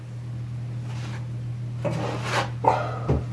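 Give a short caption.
Drywall knife spreading and scraping joint compound into the gaps of a ceiling seam: a series of short, irregular scraping strokes and light clicks.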